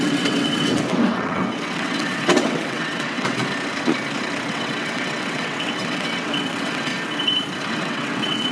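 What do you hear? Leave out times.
Automated side-loader garbage truck idling as its hydraulic arm handles a trash cart at the curb.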